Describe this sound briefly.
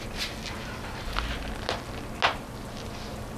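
Nitrile gloves rubbing and rustling as gloved fingers are interlaced and pressed together, worked down onto the hands, with scattered light ticks.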